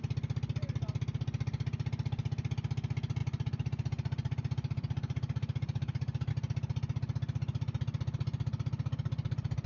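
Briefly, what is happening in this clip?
Boat engine running steadily, a loud, fast, even chugging that holds constant throughout.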